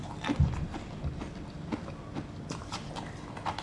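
Close-miked eating sounds of a crunchy, sugar-crusted purple sweet: scattered sharp crunches and mouth clicks, the loudest just before the end.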